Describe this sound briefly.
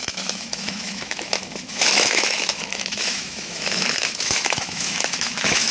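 Dry undergrowth crackling and rustling: dead grass, leaves and twigs brushed aside and crunched underfoot by someone pushing through scrub on foot, with many small sharp snaps.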